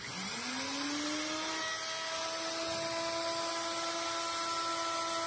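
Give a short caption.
Handheld electric router running at full speed with a steady high whine as it is guided through solid oak.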